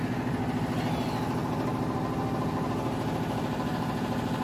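Motorboat engine running steadily with a fast, even pulsing beat.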